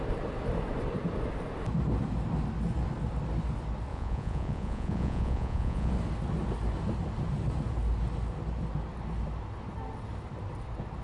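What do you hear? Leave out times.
Passenger train coaches running along the track.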